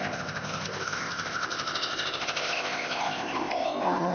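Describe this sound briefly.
Rally cars at racing speed on a tarmac stage, engines revving hard and pitch shifting up and down through gear changes as one car passes and another follows.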